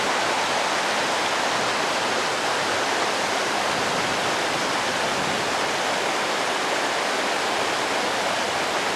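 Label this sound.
waterfall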